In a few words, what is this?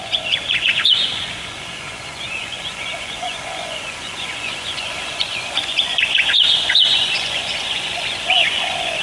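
rooster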